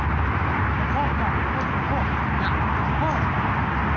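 Outdoor background on an open field: a steady low rumble with faint, far-off voices calling now and then.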